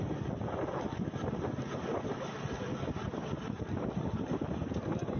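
Loud, steady wind rumble buffeting the microphone.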